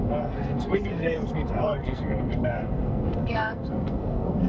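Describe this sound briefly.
Steady low rumble of a moving vehicle, with indistinct voices over it.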